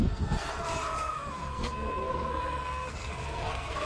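Electric motor of a radio-controlled scale crawler truck whining under load, a steady high tone that drifts slightly down in pitch.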